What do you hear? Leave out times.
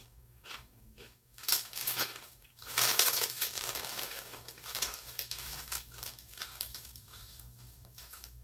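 A person chewing crisp potato chips.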